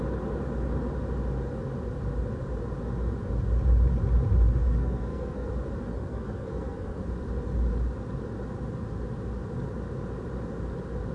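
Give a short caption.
Renault Clio RS 200's 1.6-litre turbocharged four-cylinder engine and tyre noise heard inside the cabin at track speed: a continuous low rumble.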